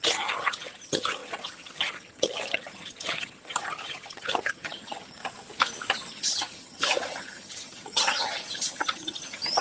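Raw chicken pieces being kneaded by hand into a wet marinade of spice pastes and yogurt in an aluminium bowl: irregular wet squelches. A steady high insect drone runs underneath.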